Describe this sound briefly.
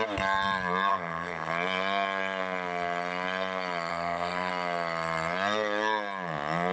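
Chainsaw running under load in a felling cut through a large tree, its engine pitch wavering and dropping sharply several times as the chain bogs down in the wood.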